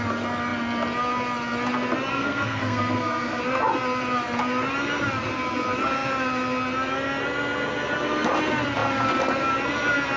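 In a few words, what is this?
meat slicer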